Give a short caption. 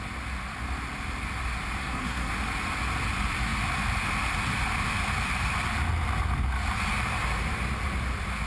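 Honda Transalp V-twin motorcycle riding along a gravel road, heard from a camera mounted on the bike: a steady rush of wind and tyre noise over the engine's low drone.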